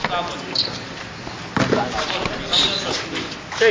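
Basketball bouncing on a hard outdoor court: two sharp bounces about a second and a half apart, among players' voices.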